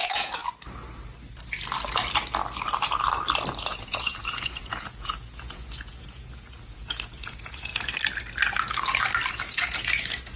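Mocha coffee being poured over ice into a cup: two spells of pouring and splashing, the first about one and a half seconds in, the second around eight seconds in.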